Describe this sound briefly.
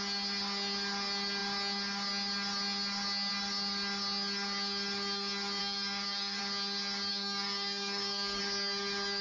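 Motor drive of a near-field antenna scanner's linear-rail gantry running at constant speed.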